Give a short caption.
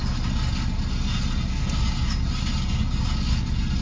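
2011 Chrysler Town & Country's V6 engine idling steadily, warmed up and running in closed loop.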